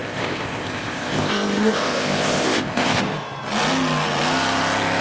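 Monster truck engine revving hard as the truck accelerates, its pitch climbing, easing off for a moment about three seconds in, then revving up again.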